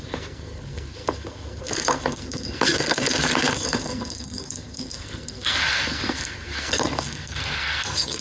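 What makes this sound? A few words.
cat toy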